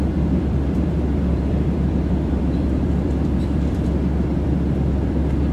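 Airliner cabin in flight: a steady low rumble with no change in level.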